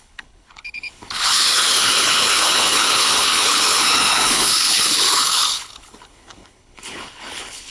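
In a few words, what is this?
ice auger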